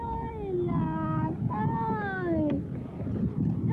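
A woman wailing a lament for her missing husband. There are two long, drawn-out cries, each falling in pitch, over a low background rumble.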